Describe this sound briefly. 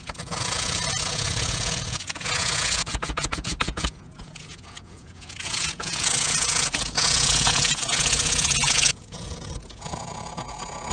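Hand sanding of a steel karambit blade cut from a motorcycle brake rotor: abrasive paper rubbed back and forth over the metal in quick scraping strokes.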